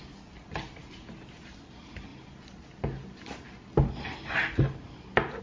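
Kitchen knife cutting raw chicken fillet on a wooden cutting board: a few irregular knocks of the blade against the board, one about half a second in and the rest, louder, in the second half.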